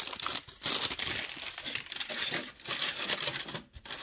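Brown paper bag being handled, crinkling and rustling irregularly.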